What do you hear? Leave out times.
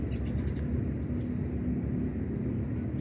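Steady low outdoor rumble, with faint bird calls over it.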